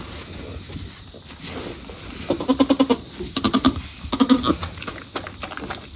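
Nigerian Dwarf goats bleating: three short, quavering bleats about a second apart, beginning about two seconds in.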